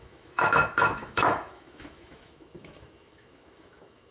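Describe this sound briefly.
Eggs knocked against the rim of a glass mixing bowl to crack them.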